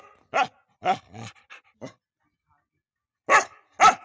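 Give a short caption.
A brindle mixed-breed dog barking in short single barks.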